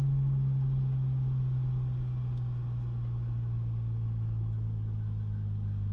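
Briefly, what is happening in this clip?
Muffler-deleted BMW Z4 M's S54 straight-six running steadily as the car slows, its pitch drifting slightly lower.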